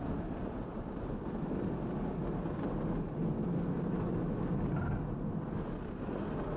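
Road, tyre and wind noise inside the cabin of a Tesla Model 3 Dual Motor Long Range on track as it slows hard and corners; the low rumble swells about three and a half to four and a half seconds in.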